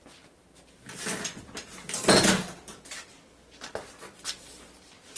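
Handling sounds as a wooden pattern-making ruler is fetched and picked up on a cutting table: short rustling and clattering, loudest about two seconds in, then a sharp knock and a few light clicks.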